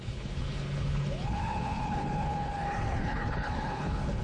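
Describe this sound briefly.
A boat running on open water: a steady low rumble of engine and water noise, with wind buffeting the microphone.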